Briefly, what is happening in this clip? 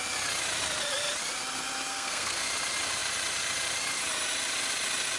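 Cordless drill boring into a softwood timber rail.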